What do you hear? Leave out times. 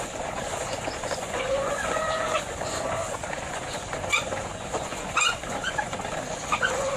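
Caged laying hens clucking.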